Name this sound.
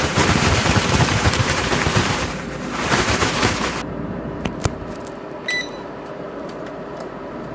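plastic bag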